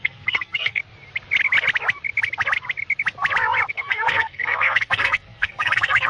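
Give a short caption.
Quail calling over and over in quick runs of short, sharp notes with brief pauses between runs. It is a recorded quail call of the kind played to lure quail in for hunting.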